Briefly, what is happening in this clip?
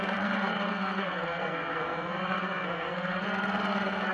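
FPV quadcopter's electric motors and propellers buzzing, the pitch rising and falling constantly with the throttle. Several times the pitch drops sharply and climbs straight back as the throttle is chopped and reapplied.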